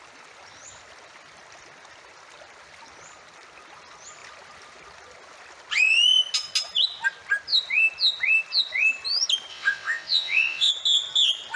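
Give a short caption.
Bali myna calling.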